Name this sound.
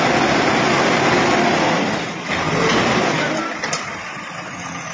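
loader engine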